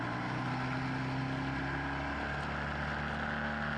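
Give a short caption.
BMW F800GS parallel-twin engine under way. Its note climbs and drops back again and again as the throttle is opened and closed through a run of bends, over a steady rush of wind and road noise.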